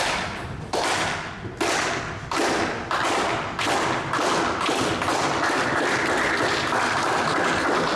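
Sharp smacks ringing in a large sports hall, first about one or two a second and coming faster, until about four and a half seconds in they merge into a continuous dense patter.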